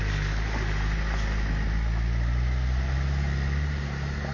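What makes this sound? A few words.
car engine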